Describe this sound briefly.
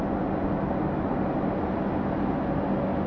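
Electric locomotive standing under the wires with its equipment running: a steady, even hum with a low tone held underneath.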